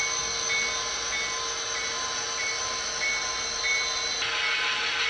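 HO-scale model diesel locomotive's sound decoder playing a diesel engine through its small onboard speaker, with the locomotive bell ringing about one and a half strokes a second. The engine sound changes about three-quarters of the way through.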